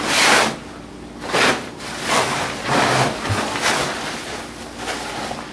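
Grill cover rustling in several swishes as it is pulled and lifted back, the loudest about half a second in.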